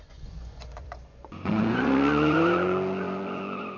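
A few light clicks over a low engine rumble, then about a second and a half in a car's engine suddenly revs hard, its pitch climbing steadily for over two seconds with tires squealing as the car pulls away, dropping off near the end.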